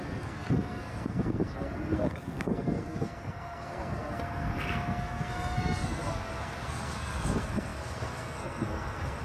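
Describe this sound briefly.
A radio-controlled model airplane flying overhead, its motor a faint, steady distant whine. Irregular low rumbling gusts of noise come and go over it.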